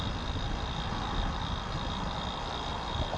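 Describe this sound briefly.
Steady rushing noise of a road bicycle being ridden: wind on the microphone and tyres rolling on pavement, with a low rumble.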